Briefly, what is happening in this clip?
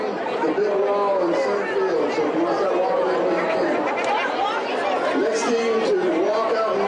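A crowd of young ballplayers chattering and calling out all at once, a steady mass of overlapping voices with no one speaker standing out.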